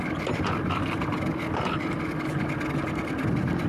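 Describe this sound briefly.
Boat motor idling steadily.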